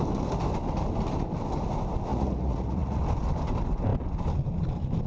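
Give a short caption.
Bobsled's steel runners rumbling loudly and steadily over the ice track at speed, with wind buffeting the onboard microphone.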